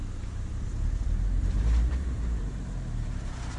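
Audi quattro Turbo's engine running as the car manoeuvres, with the revs briefly rising about one and a half seconds in and then easing back.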